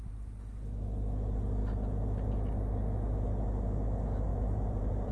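Engine-driven generator running steadily, a deep even hum. A louder rushing noise joins about half a second in and eases near the end.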